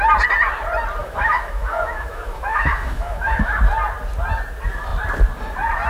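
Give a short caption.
A large flock of snow geese calling at the roost: a dense, continuous chatter of many overlapping high-pitched honks, likened to a bunch of monkeys.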